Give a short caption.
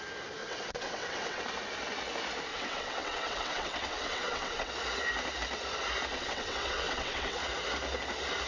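Amtrak train of bilevel passenger cars rolling past a grade crossing: a steady rush of wheel and car noise with wheels clicking over the rail joints.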